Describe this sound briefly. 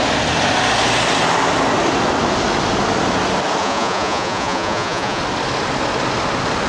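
Steady rushing roar of busy road traffic.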